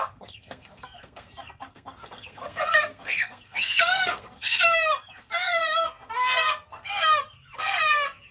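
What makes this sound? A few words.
chicken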